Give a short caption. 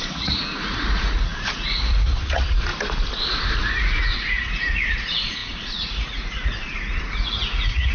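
Small birds singing.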